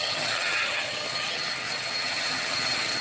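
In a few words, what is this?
vacuum cleaner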